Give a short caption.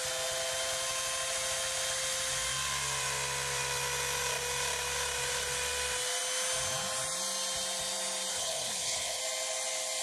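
Home-built CNC router cutting plywood: the router motor's steady high whine as the bit carves, with the low hum of the axis stepper motors starting and stopping in stretches as the gantry moves. The builder says the machine shudders a fair amount, which he puts down to the weak mount holding the router.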